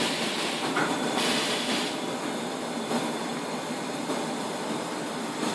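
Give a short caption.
Automatic bagging and vacuuming line running: a steady din of conveyors and drive motors.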